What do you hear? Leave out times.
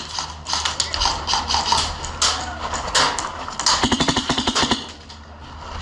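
HPA-powered airsoft rifle firing full-auto: two long strings of rapid, evenly spaced shots.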